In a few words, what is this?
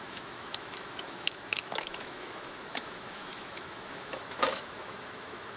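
campfire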